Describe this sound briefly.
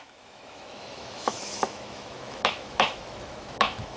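Tap shoes striking a plywood board in quick rhythmic runs of sharp clicks, a tap dance routine danced through.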